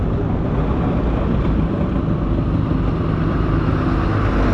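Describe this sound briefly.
Two-stroke LML NV scooter engine running at low speed in slow traffic, alongside trucks' engines.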